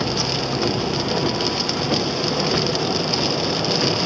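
Steady road and engine noise inside the cabin of a car driving on a rain-wet road, a continuous rushing sound with faint ticks.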